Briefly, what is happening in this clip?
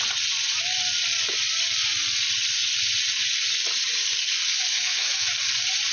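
Blue swimmer crabs sizzling in a hot metal wok over a wood fire: a steady, even hiss.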